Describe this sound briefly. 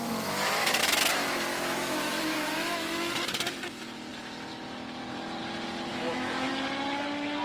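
Audi 80 quattro drag car launching hard off the line and accelerating.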